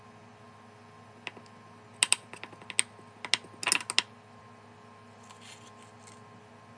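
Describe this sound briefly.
Metal spoon clinking and scraping against a ceramic bowl while dishing out wet cat food.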